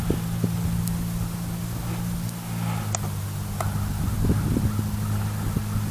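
A faint, steady low hum that steps slightly higher in pitch about two and a half seconds in, with a few light clicks as the buttons on a handheld FPV monitor are pressed to start its DVR recording.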